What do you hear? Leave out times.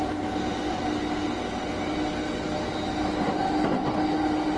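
Inside a JR Sobu Line Rapid E217-series electric commuter train running at speed: a steady hum at two pitches over the continuous rumble of wheels on rail, with a few faint clicks.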